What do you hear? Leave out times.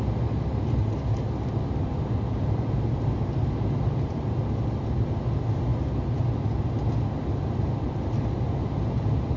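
Cabin noise of an Embraer 170 airliner in flight: a steady, deep drone from its twin turbofan engines and the air rushing past the fuselage.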